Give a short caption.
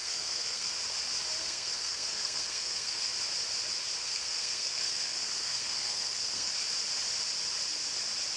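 Steady rushing of running water, unbroken throughout, with a loud steady high-pitched hiss laid over it.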